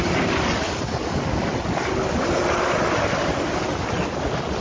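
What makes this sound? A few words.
sea waves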